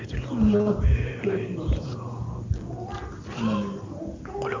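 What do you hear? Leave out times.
Soft, murmured recitation of Quranic verses under the breath, close to a microphone, over a steady low hum.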